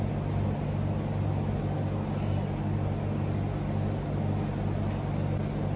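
Steady low mechanical hum with a few faint light clicks.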